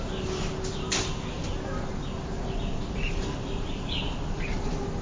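Giant panda eating bamboo, with one sharp crack of a stalk snapping about a second in and a few fainter clicks of chewing. Small birds chirp throughout.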